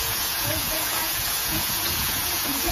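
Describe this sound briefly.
Hot oil sizzling steadily around a whole chicken as it shallow-fries in a frying pan, the skin browning and crisping.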